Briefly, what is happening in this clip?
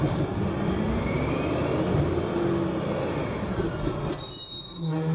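Autocar ACX automated side-loader garbage truck working its route: the engine revs up and falls back as the hydraulic arm lifts and dumps carts.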